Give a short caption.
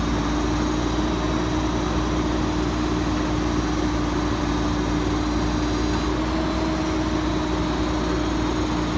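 Diesel engine of a Mack Granite garbage truck running steadily with a constant droning tone while it powers the truck's hydraulic knuckle-boom Bagster crane.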